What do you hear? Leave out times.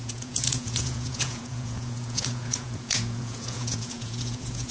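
Sharp clicks and taps from a gloved hand working the clutch lever and master cylinder on a motorcycle handlebar, in three small clusters.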